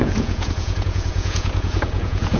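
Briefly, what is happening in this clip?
A side-by-side UTV's engine idling steadily.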